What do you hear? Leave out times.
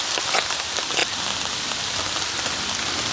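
Steady rain falling.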